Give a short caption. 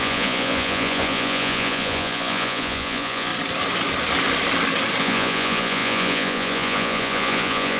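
Electric vegetable mincing machine running steadily while mincing cabbage: a constant motor hum with a steady whine.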